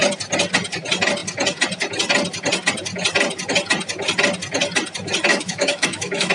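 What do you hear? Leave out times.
Automatic chain-making machine running continuously, its mechanism clattering in a fast, steady rhythm of sharp clicks as it forms chain links from wire.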